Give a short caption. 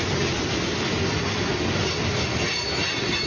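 Coal hopper cars of a freight train rolling past at close range: a steady, loud rumble of steel wheels on rail.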